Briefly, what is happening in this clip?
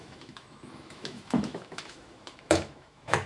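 Irregular light clicks and taps of a graphics card's metal bracket and plastic parts knocking against a motherboard as the card is lined up and pushed into its PCIe slot.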